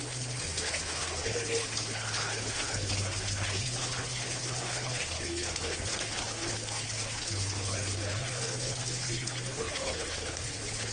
Odonien, Hornstr., Köln - water sculpture, concert
Odonien, a self organized art space, Köln, metal sculpture fountain, one man concert in the background
(Sony PCM D50, Primo EM172)
Köln, Germany, 20 August 2015